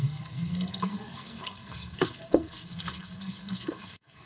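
Sliced shallots and garlic sizzling in hot oil, with a few knocks of a wooden spatula as they are stirred. The sizzle cuts off abruptly near the end.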